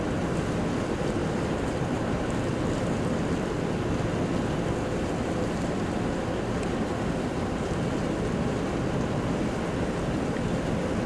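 Large fuel fire on a tanker truck burning with a steady, even rushing noise, with a few faint pops.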